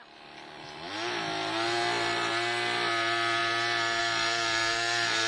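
Two-stroke chainsaw engine driving a homemade radio-controlled speed boat, growing louder and rising in pitch over the first second or so, then running steadily at high revs.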